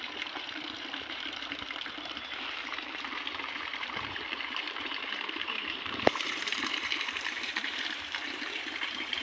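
Steady rain falling on a wooden deck, a plunge pool and tropical foliage, an even hiss throughout, with a single sharp tap about two-thirds of the way through.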